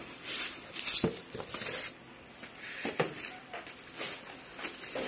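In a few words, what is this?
plastic wrap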